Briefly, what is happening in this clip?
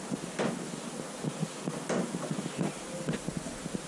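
Scattered light taps and clicks at irregular intervals, over a faint steady background.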